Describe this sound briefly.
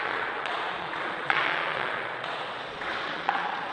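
Table tennis rally.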